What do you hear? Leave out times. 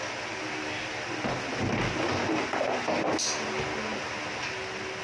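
Short knocks, clicks and rustles of aquarium equipment and parts being handled.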